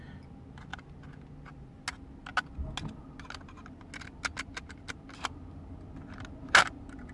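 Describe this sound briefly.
Irregular small clicks and taps of hands working the metal chassis and cassette mechanism of an Alpine 5313 car cassette deck being taken apart.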